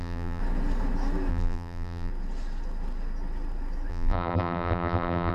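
Steady car-cabin road and engine noise recorded by a dash cam, with a faint voice in the first second or so. About four seconds in it cuts abruptly to a louder, duller noise.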